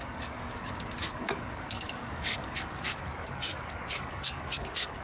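Aerosol can of brake cleaner sprayed in a series of short hissing spurts, coming faster in the second half, over a low steady rumble.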